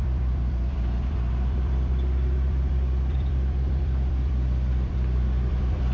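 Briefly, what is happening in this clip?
Hoa Mai truck's diesel engine running at low, steady revs, a constant low drone, as the truck loaded with acacia logs creeps downhill on a rutted dirt track.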